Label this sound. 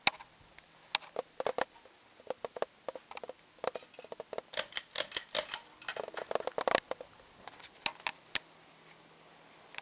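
ceiling fan light kit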